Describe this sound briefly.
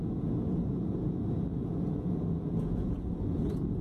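Cabin noise of a Boeing 737-300 airliner touching down and rolling out: a steady, loud roar of engines and airflow.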